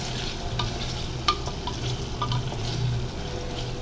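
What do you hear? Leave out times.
Wooden spatula stirring and scraping mutton that sizzles in an open aluminium pressure cooker: the cooking water has cooked off and the meat is now frying in the pan.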